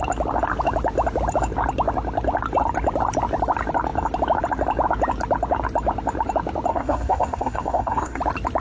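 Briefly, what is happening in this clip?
Exhaled breath blown through a plastic straw into a small glass beaker of water, bubbling rapidly and continuously.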